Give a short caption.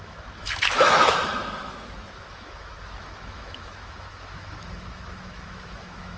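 River water running and lapping close by, with a low steady hum underneath and a few small clicks and knocks.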